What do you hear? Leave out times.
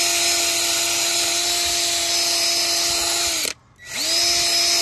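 Cordless drill spinning a wire wheel against the steel trailer tongue, scrubbing paint and corrosion down to bare metal so the new jack gets a good ground. It runs in five bursts, each spinning up to a steady whine.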